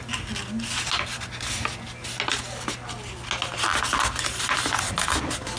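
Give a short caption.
A small square of plain white paper being folded in half and creased by hand: irregular crinkling and sharp paper crackles, over a faint steady low hum.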